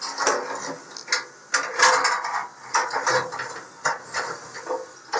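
Irregular scraping, rubbing and light clicks as a braided metal probe cable is fed and pulled through a hole in a pellet grill's sheet-steel wall.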